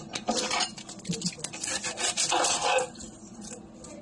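Kitchen knife cutting into a whole onion on a wooden cutting board. Scattered knocks and short crunches come first, then a louder crisp crunch about two and a half seconds in as the blade goes through the onion.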